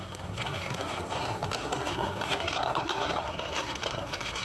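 A child's small bicycle with training wheels rolling over asphalt, the wheels rattling and clicking. It is loudest about three seconds in, as the bike passes close.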